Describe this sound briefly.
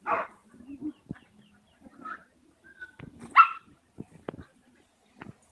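A dog barking in short, single barks, five or six spread unevenly.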